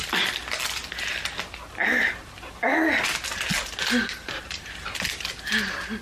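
A woman's brief laughs and exclamations as a puppy plays at a plush toy, the loudest about two and three seconds in.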